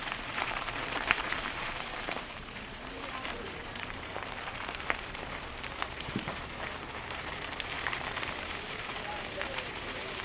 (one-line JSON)
{"title": "San Sebastian De Buenavista-San Zenon, San Zenón, Magdalena, Colombia - rodando en bicicleta", "date": "2022-04-29 07:09:00", "description": "Rodando en bicicleta por las calles en tierra de El Horno", "latitude": "9.27", "longitude": "-74.43", "altitude": "19", "timezone": "America/Bogota"}